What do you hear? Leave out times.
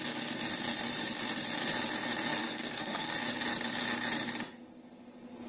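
Lincoln Handy MIG wire-feed welder arc crackling steadily as a bead is run around a butt joint in scrap exhaust pipe.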